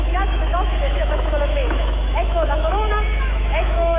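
Indistinct voices of several people calling out at once, over a steady low electrical hum.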